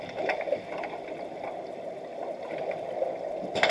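Underwater sound of an underwater hockey game heard through a submerged camera: a steady muffled rush of water with scattered sharp clicks and knocks, and a louder burst of them near the end.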